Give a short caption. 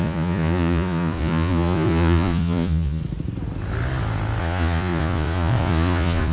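Off-road dirt bike engines revving up and down under load as the riders climb the hill.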